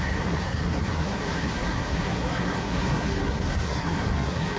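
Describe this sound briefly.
Inside a 2014 Gillig Advantage transit bus, the engine and running gear give a steady low drone, with a faint high whine above it at times.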